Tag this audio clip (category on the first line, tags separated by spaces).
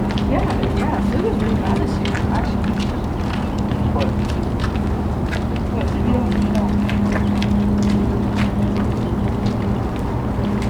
Soundscapes > Urban
sidewalk chatting city soundscape traffic street field-recording people walking ambience pedestrian